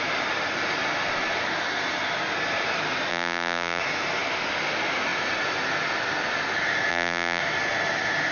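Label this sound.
hair dryer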